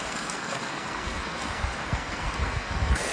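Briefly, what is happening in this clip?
Small, shallow spring creek running over a stony bed: a steady rush and trickle of flowing water.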